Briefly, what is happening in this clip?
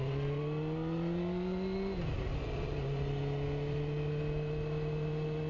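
Suzuki GSX-R inline-four sport bike engine idling with a pulsing beat.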